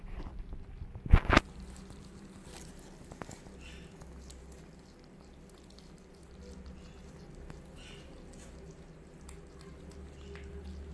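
Kittens crunching dry cat food kibble from a plate. Two sharp knocks about a second in, then faint scattered crunching over a low steady hum.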